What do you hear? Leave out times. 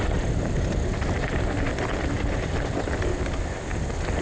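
Mountain bike rolling down a loose gravel track: tyres crunching over stones and the bike rattling with many small knocks, over a low rumble of wind on the microphone.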